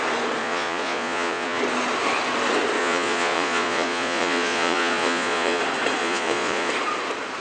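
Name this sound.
freight train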